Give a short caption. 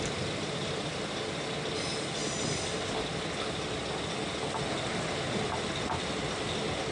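KiHa 205 diesel railcar running along the track, heard inside the car: a steady engine and running noise, with scattered clicks and short clatters as the wheels pass over rail joints and points.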